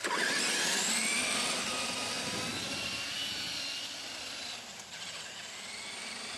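Traxxas E-Maxx electric RC monster truck launching about half a second in: a rising electric motor and gear whine with tyre noise on the pavement, fading as it speeds away down the street.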